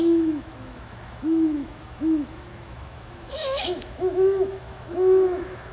Soundscapes > Nature
Owls multiple 08/04/2023
Sound of owls next door
great-horn-owls, owls, birds